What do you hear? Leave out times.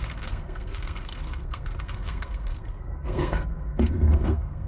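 Handling noise from a small plastic nursery pot of gritty succulent soil.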